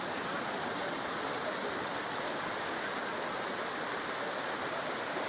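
Muddy floodwater rushing fast and turbulently across a road: a steady, unbroken noise of running water.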